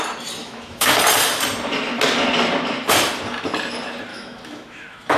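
Clanking and rattling of a metal folding work table being handled: four sharp knocks spread out, each trailing off in a short rattle.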